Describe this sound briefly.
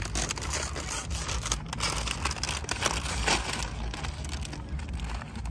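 Wind buffeting the microphone outdoors: an uneven low rumble with a hiss over it, and a few faint knocks.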